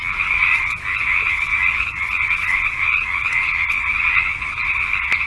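A dense, steady chorus of many frogs calling together, beginning abruptly.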